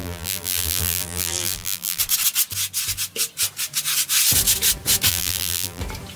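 Rapid, repeated scrubbing strokes of a brush working paint onto a plastered wall.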